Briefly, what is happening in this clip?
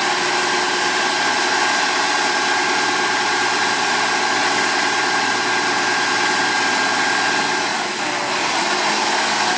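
Diesel engine of an Autocar WXLL garbage truck running steadily with several steady tones, while its Labrie Automizer side-loader arm holds a cart raised at the hopper.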